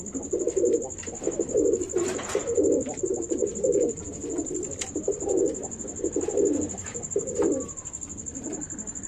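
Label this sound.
pigeon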